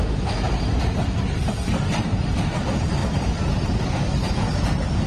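Jaffer Express passenger train running along the track, heard from an open door or window of the moving coach: a steady loud rumble of wheels on rail, with a few faint clicks as the wheels cross rail joints.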